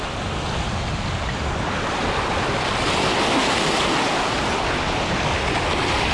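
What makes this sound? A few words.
ocean surf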